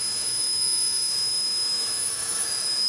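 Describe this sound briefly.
DMG DMU 100 monoblock 5-axis machining center running.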